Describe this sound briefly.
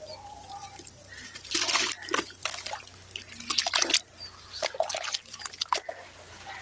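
Hands crumbling chunks of dry sand-cement over a basin of water: gritty crunching as the chunks break, with sand and bits splashing and trickling into the water in irregular bursts.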